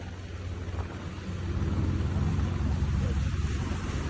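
Steady low engine drone with the rush of water from craft under way on a river; it grows louder about one and a half seconds in.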